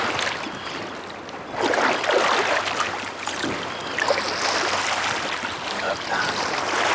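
Hooked European sea bass splashing and thrashing in shallow water as it is drawn in and landed at the shore, in irregular bursts of splashing.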